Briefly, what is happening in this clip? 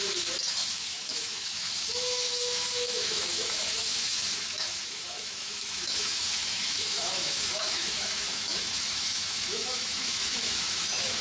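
Shrimp sizzling as they fry in oil and butter in a stainless steel wok while being stirred with a spoon. Sharp metal clinks against the pan come now and then.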